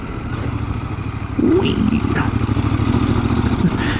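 Triumph Scrambler's parallel-twin engine running on a dirt road. About one and a half seconds in, the engine note rises and holds as the throttle opens, then falls back just before the end.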